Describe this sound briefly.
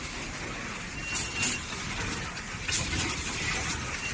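Automated solar cell EL test and colour sorting machine running: a steady machine hum with frequent sharp clicks and clacks, and a few short high beeps.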